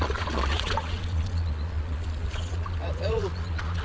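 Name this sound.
water splashing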